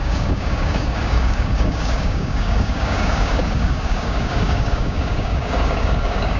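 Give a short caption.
Hopper wagons of a freight train rolling past, their wheels clacking steadily over the rail joints.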